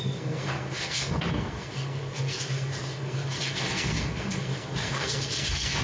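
Paint being worked onto a canvas on an easel: a few short rubbing, scraping strokes, the loudest about one and a half seconds in, over a steady low hum.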